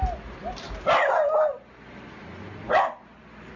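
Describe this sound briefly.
A pet dog barking in play.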